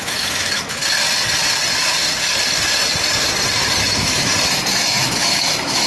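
Hand-operated chain hoist being hauled, its chain running steadily through the pulley block as it lifts a skinned cow carcass.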